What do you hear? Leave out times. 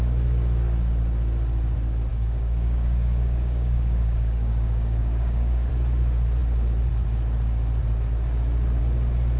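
Loud, steady low drone of an aircraft's engines in flight, holding an even pitch throughout.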